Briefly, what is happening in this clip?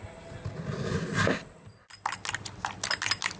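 A knife slicing potato on a plastic cutting board.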